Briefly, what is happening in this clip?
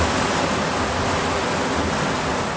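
Heavy tropical downpour pelting the boat's cabin and the lake surface, heard from inside the cabin as a loud, steady hiss that surges louder in waves several times as the squall front passes over.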